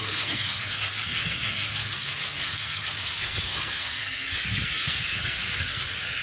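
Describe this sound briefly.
Pressure washer foam lance spraying snow foam onto a car: a steady spray hiss, with a low hum that drifts in pitch underneath.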